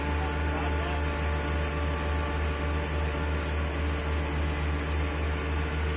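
Heavy machinery engine running steadily at constant speed: a loud low hum with a slight even throb and a few steady higher tones over it.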